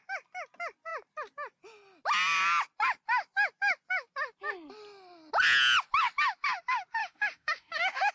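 A girl laughing hard in rapid cackling "ha-ha" bursts, about five a second, each one dropping in pitch. Two longer, loud high shrieks break in, about two seconds in and again about five and a half seconds in. The laughter cuts off suddenly at the end.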